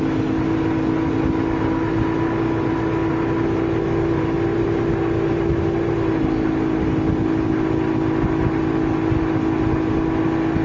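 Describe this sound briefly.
Towboat engine accelerating hard.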